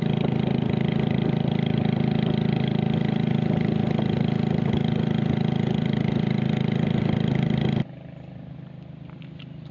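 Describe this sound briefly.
Small wooden motorboat's engine running steadily under way, a loud even drone.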